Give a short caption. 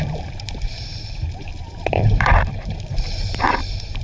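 Underwater sound picked up by a diver's camera.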